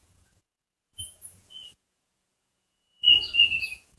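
A bird calling: two faint short chirps, then a louder call near the end that falls slightly in pitch.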